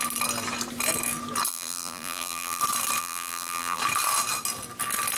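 Small pink cat-toy ball rattling and jingling as a kitten bats it about on a hard tiled floor, in quick irregular clicks with a thin ringing tone running through.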